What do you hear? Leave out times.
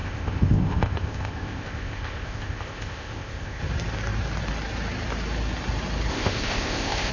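Steady city street ambience.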